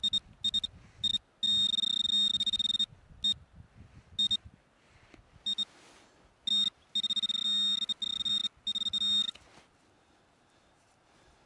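Handheld metal-detector pinpointer probe sounding as it is pushed through loose dug soil. It gives a few short beeps, then a steady high tone lasting over a second, a single short beep, and another steady tone for about three seconds that stops near the end. The tone signals metal in the soil pile.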